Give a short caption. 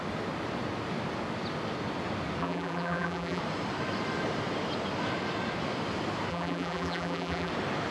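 Boeing 777-200 airliner climbing out after takeoff.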